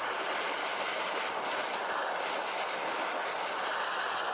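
Handheld butane cartridge torch burning with a steady hiss of flame, starting abruptly with a click.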